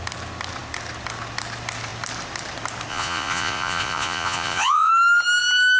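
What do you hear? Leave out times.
A low vehicle engine rumble.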